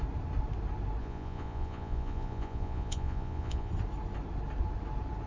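Steady low background rumble with two faint, light clicks, the first a little after two and a half seconds in and the second just under three and a half seconds in.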